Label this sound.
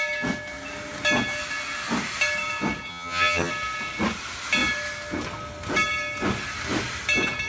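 steam locomotive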